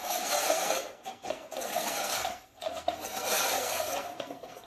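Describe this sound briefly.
Manual push reel lawn mower.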